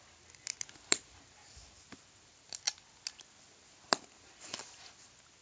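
LEGO plates and bricks clicking together as they are pressed and fitted by hand: a scattered series of sharp plastic clicks, the loudest about a second in and about four seconds in.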